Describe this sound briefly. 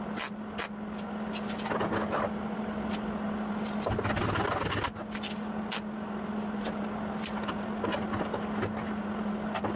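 MIG welder tack-welding a sheet-metal patch panel into place.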